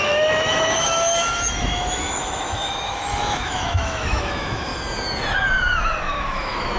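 Porsche 99X Electric Formula E car's electric drivetrain whining, rising in pitch as the car accelerates and falling as it slows. A single thump about halfway through.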